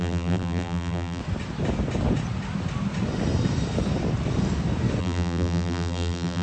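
Distant jet airliner rumbling steadily on its final approach to land, heard over city background noise, with faint high-pitched chirps in the second half.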